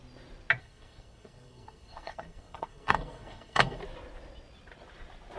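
Hydraulic hose tips being pushed into a tractor's rear remote couplers: a handful of sharp metallic clicks and clunks as the couplers and their dust caps snap.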